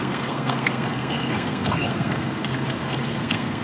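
Shallow water lapping and stirring with small drips and ticks, then a sharper splash near the end as something in the water breaks the surface beside a wading dog.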